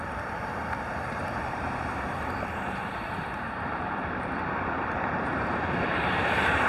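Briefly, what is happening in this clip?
Road traffic passing on a multi-lane road.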